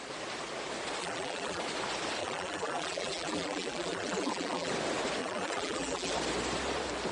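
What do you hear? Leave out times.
An old off-road jeep crawling over a rocky riverbed beside a rushing stream.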